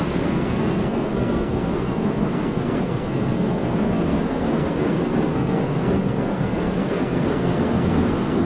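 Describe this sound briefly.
A steady, loud low rumbling noise with no clear rhythm or pitch.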